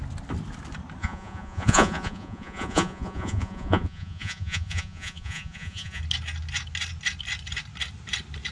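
Metal clunks and rattles as a finned aluminium control box is set against the buggy's steel tube frame, then, from about four seconds in, a ratchet wrench clicking rapidly as a mounting bolt is run down.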